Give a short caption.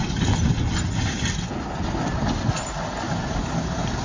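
Diesel engine of a heavy goods truck running, a steady low sound throughout.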